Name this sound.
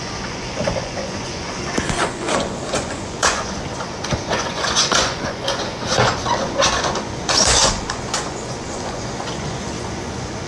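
plastic packaging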